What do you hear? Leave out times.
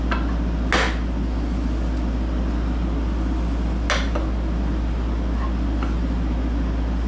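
Scattered sharp clicks and taps of a screwdriver working against a MerCruiser sterndrive gimbal housing as a bent aluminium retaining nail is pried out of its pivot pin.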